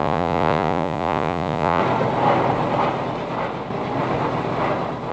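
A steady rushing, rumbling noise like running machinery, swelling a little around the middle and easing off toward the end.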